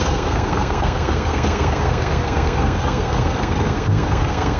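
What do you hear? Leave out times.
Hyundai dump truck's diesel engine running steadily, with its bed raised, while it tips soil. A few short hisses come through.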